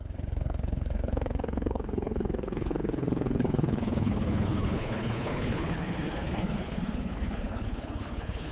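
Helicopter flying low overhead, the rapid chop of its rotor blades coming in suddenly and staying loud. Its tone sweeps down and back up as it passes.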